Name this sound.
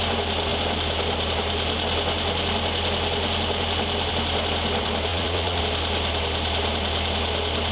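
car engine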